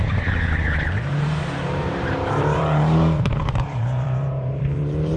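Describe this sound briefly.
Mitsubishi Lancer Evolution X's turbocharged 2.0-litre four-cylinder racing on track, its pitch rising as it revs and dropping back at lifts or gear changes, several times over.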